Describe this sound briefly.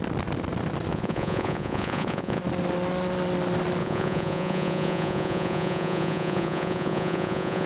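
DJI Phantom quadcopter's motors and propellers humming steadily in flight, with wind rushing over the on-board microphone.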